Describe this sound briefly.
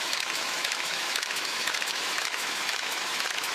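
MBO B-123 buckle paper folder running, feeding sheets through its fold plates and rollers: a steady dense clatter with fine rapid ticking.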